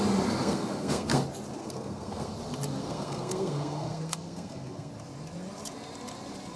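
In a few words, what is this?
engine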